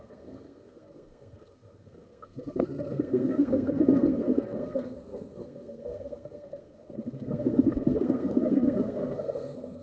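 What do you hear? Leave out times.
Scuba diver breathing through a regulator underwater.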